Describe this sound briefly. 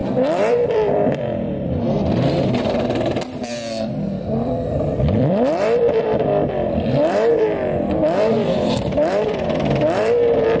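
Parked BMW M3-type performance cars revving their engines over and over.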